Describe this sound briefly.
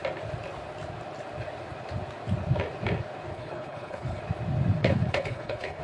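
Fingers mixing and gathering rice and chicken curry on a ceramic plate, with scattered light clicks and soft low thuds, over a steady background hum.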